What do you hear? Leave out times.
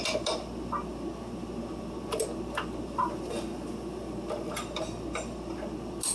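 Oven control keys being pressed to set it preheating to 350 degrees.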